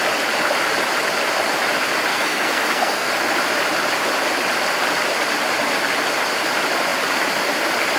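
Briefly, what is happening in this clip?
Small forest stream running over rocks in shallow cascades: a steady, even sound of flowing water.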